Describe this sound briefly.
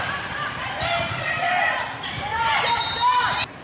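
Indoor volleyball rally: players and spectators shout and call over one another, echoing in a large gym, with sharp slaps of the ball being hit.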